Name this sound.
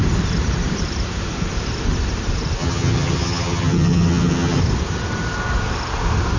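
wind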